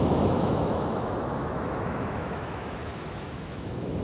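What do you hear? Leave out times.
Mediterranean surf breaking on a pebble beach.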